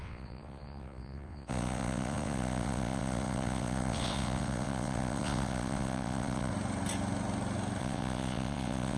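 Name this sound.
generator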